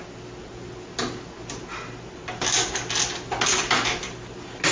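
Light clicks and rustling of power-supply cables and connectors being handled and routed inside a computer case, busiest in the middle, with one sharper click near the end.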